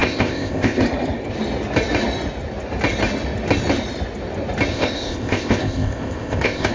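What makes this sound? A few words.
passenger train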